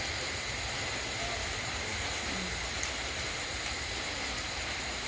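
Steady background hiss with a low rumble beneath it, and no distinct event standing out.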